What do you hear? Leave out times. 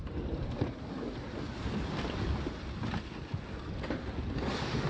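Running noise of the MTT-136 tracked robotic vehicle and the plastic sled it tows, rumbling and knocking irregularly over wet ground, grass and snow, with wind buffeting the microphone.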